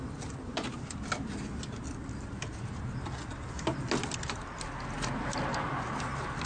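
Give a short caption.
A plastic engine-bay side cover being fitted into place by hand: scattered clicks, taps and light rattles as it is pushed and seated.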